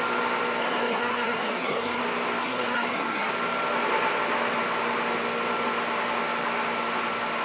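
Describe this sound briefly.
Steady running noise inside a limited express train cabin at speed: an even rumble of the train on the rails, with a few faint steady tones that drift slightly in pitch.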